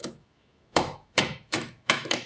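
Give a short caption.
Small magnetic balls snapping and clicking together as slabs of them are pressed into place on a model, a run of sharp separate clicks.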